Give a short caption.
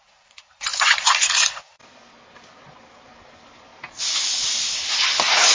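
A car tyre crushing plastic bottles and drink containers in a string of short, separate bursts: crackling and crunching plastic with splashing liquid.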